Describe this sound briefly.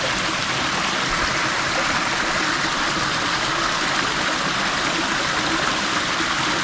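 Small stream running through a narrow rock channel, water spilling over a low rock step: a steady, unbroken rush of water.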